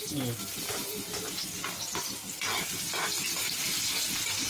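Food sizzling in a frying pan while being stirred, with short clicks of the utensil against the pan; the sizzle gets louder about two and a half seconds in.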